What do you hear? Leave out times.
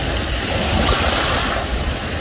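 Small sea waves washing onto the shore, each wash rising and falling as a brief hiss, several times over. Wind buffets the microphone as a steady low rumble underneath.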